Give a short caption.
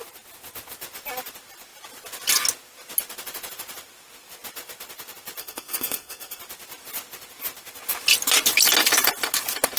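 Vintage Gillette Flare Tip double-edge safety razor scraping through lathered stubble on the jaw and neck in short strokes, against the grain: a faint, scratchy crackle of separate strokes.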